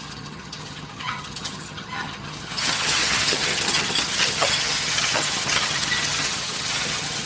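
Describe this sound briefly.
International 414 tractor engine running steadily.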